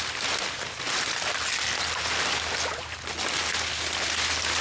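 Water hyacinth being pulled out of floodwater by hand: dense rustling and crackling of the thick leaves and stems, with water dripping and spattering off the plants. A faint low hum runs underneath.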